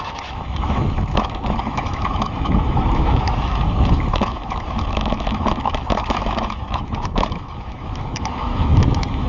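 Kona Process 134 mountain bike rolling along a dirt singletrack trail: a steady rush of tyre and trail noise, with frequent small clicks and rattles from the bike as it goes over rough ground.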